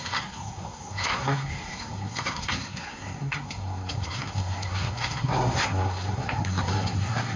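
Wooden stirring stick knocking and scraping against a metal cooking pot as thick maize-meal ugali is worked over the heat: faint, irregular knocks.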